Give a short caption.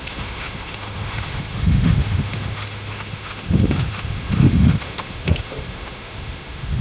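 Horse's hooves trotting on sand arena footing, a muffled beat.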